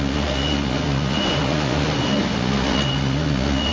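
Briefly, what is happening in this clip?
Scissor-lift work platform running.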